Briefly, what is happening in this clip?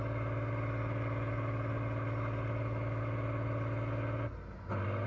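A truck-trial competition truck's diesel engine revving hard under load.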